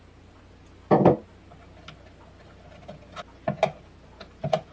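A small hand tool clicking and knocking against the balance weights on a plywood blower impeller as they are tightened. There is one loud knock about half a second in, then a quick cluster of lighter clicks near the end.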